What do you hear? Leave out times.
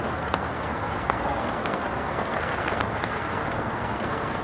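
Boeing 777 jet engines on approach: a steady, distant rush that slowly grows louder as the airliner nears.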